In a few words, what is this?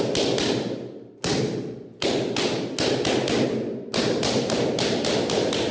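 balloon pop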